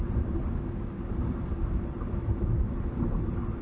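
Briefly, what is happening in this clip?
Steady low rumble of a vehicle driving along a highway, road and engine noise without a break.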